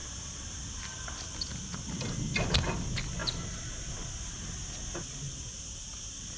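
Sneakers on an outdoor hard court during a jump: a quick run of footfalls and scuffs, a landing thump about two and a half seconds in, and a couple of short shoe squeaks just after.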